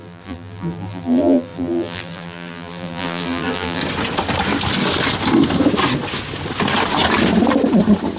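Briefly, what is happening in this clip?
Domestic pigeons cooing in a low, warbling murmur. It is broken by two spells of loud rustling noise.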